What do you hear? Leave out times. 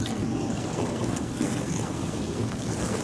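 Wind buffeting the microphone and small waves lapping at the river's edge: a steady rushing noise with scattered light splashes.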